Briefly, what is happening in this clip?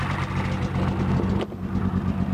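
2005 Polaris XC SP 600 snowmobile's Liberty 600 two-stroke twin idling steadily.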